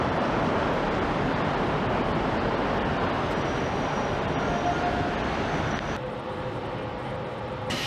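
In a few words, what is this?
monorail train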